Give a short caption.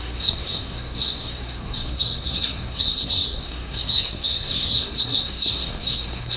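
Small garden songbirds chirping.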